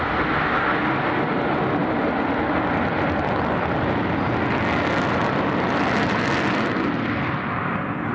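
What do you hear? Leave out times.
Jet noise from Avro Vulcan XH558's four Rolls-Royce Olympus turbojets as the delta-wing bomber flies a banking display pass overhead.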